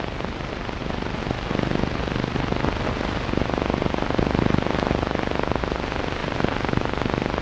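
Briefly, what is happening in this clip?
Surface noise of an old optical film soundtrack playing with no program sound: a steady hiss with dense crackling, over a faint low hum.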